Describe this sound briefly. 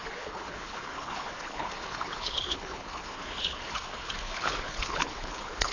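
Shallow river riffle running over rocks: a steady rush of flowing water.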